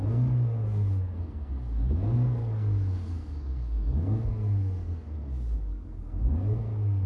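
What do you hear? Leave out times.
Car engine free-revved while stationary.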